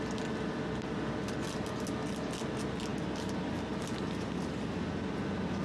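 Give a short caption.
Squirrel gnawing through a dry palm frond stalk: irregular crisp clicks and crunches of its teeth on the fibre, in clusters with short pauses.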